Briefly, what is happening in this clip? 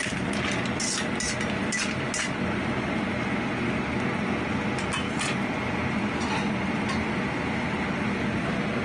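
Metal spatula stirring mussels in a wok: a run of sharp clacks and scrapes of steel on the pan and on the shells.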